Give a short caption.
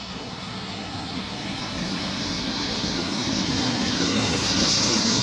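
Electric locomotive hauling a container freight train approaches and runs past close by, a rumble of wheels on rails that grows steadily louder and peaks with a hiss as the locomotive and first wagons go by.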